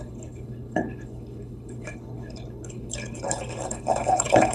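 Water trickling and dripping from a glass measuring cup into a glass jar of water, poured slowly to bring it up to a marked line. The trickle grows louder about three seconds in.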